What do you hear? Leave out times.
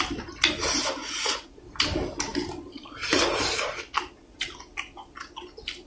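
A person chewing mouthfuls of rice and egg curry eaten by hand, close to the microphone: wet mouth clicks and smacks with some crunching, in bouts of denser chewing.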